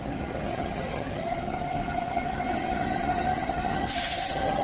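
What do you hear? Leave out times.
Taipei Metro C301 train pulling away from the platform, its electric traction motors whining in several tones that climb in pitch in steps as it gathers speed.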